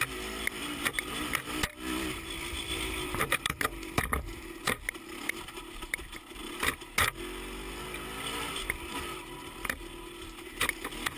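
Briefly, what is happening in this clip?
Dirt bike engine running at low, wavering revs while riding rough singletrack, with frequent sharp knocks and rattles as the bike goes over the rutted trail.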